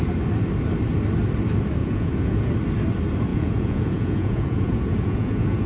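Steady low rumble of cabin noise inside a Boeing 737-800 airliner: engine and air noise heard from a seat in the rear cabin, unchanging throughout.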